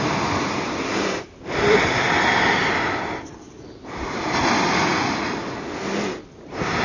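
A woman's slow, deep breathing close to the microphone: about four long breaths with brief pauses between them.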